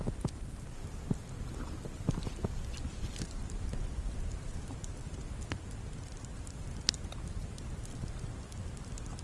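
Campfire crackling, with scattered small pops and one sharper crack about seven seconds in.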